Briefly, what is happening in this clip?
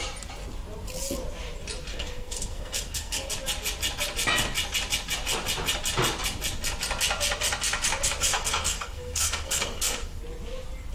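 Ratchet wrench clicking rapidly as it turns a muffler mounting bolt, in two long runs with a short pause between, and a few single clicks and knocks before and after.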